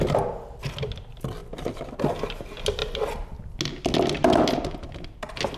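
Gel polish bottles clicking and knocking against each other as they are set into a plastic basket: a run of small taps and clinks, with a louder cluster about four seconds in.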